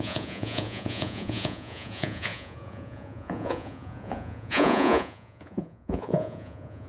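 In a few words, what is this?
balloon pump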